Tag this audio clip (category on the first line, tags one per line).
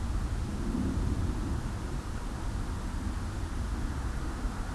Soundscapes > Nature
nature
phenological-recording
raspberry-pi
soundscape